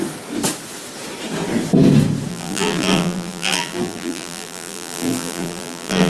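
Sow and newborn piglets shifting in straw bedding while nursing: a low thump about two seconds in, then a few sharp knocks and rustles.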